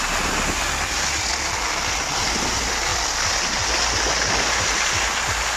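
Skis sliding over the snow in a steady rushing scrape, with wind rumbling on the microphone underneath.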